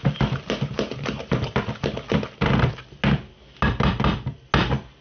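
A wooden spoon beating thick cake batter in a glass mixing bowl, knocking against the side of the bowl in a quick, irregular run of taps, a few each second, the loudest near the end.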